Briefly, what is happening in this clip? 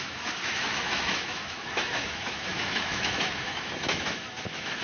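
Passenger train coach running at speed, heard from its open doorway: a steady rumble and rush of wind, with wheels clicking over the rail joints again and again.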